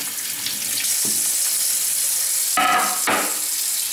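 Kitchen tap running into a stainless steel sink, the stream splashing over a fish and a wooden cutting board being rinsed under it: a steady hiss. A short pitched sound cuts in about three seconds in.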